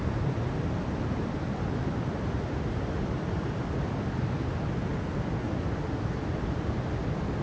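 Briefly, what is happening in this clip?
Waterfall rushing.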